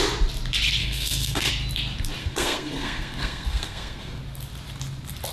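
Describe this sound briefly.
Sticker sheet crinkling and rustling as kittens paw and bite at it.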